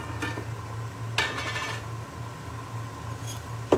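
Glass spaghetti storage jar being handled and dry spaghetti pulled out of it: small clicks, then a ringing glass clink about one and a half seconds in and a sharp knock near the end. A steady low hum sits underneath.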